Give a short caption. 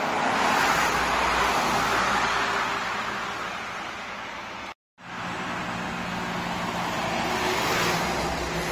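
Highway traffic heard from above.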